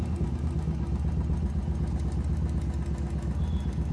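Royal Enfield Classic 350's single-cylinder engine idling steadily through an aftermarket Megafone booster exhaust packed with glass wool, giving a deep, even thump.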